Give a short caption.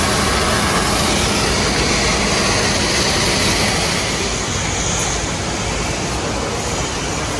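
Busy city street ambience.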